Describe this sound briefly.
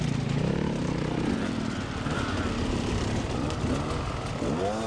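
Dirt bike engines running on an enduro trail.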